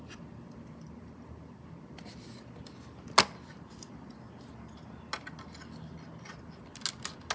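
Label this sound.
Lego bricks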